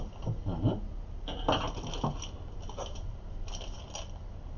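Packaging handling: irregular clicks, knocks and crinkling as small hand tools are set down and the plastic wrap and styrofoam tray of a 3D printer kit's box are rustled.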